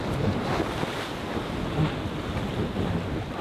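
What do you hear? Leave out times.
Wind blowing across the microphone over the wash of sea waves, a steady rushing noise with uneven low gusts.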